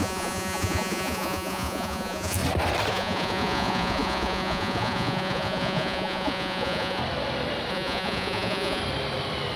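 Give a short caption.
Class 195 diesel multiple unit pulling away. Its underfloor diesel engines run steadily with whines gliding up in pitch as it gathers speed.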